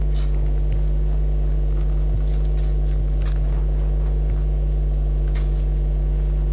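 Steady low electrical mains hum throughout, with a few faint scattered clicks.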